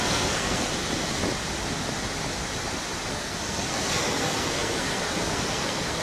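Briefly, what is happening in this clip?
Ocean surf breaking and washing up the beach in a steady rush, with wind rumbling on the microphone.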